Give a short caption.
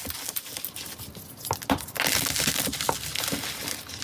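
Hands crushing soft white chalk blocks into powder.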